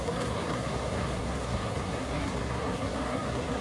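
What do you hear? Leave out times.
Case IH 8260 Axial-Flow combine running: a steady engine drone with a held whining tone over it.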